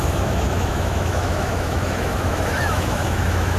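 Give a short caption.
Steady wind rumble on the microphone by an icy lake, with a few faint calls from distant birds on the ice.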